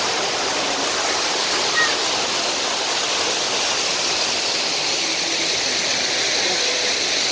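Steady rush of water falling down an artificial park waterfall over a sculpted rock wall.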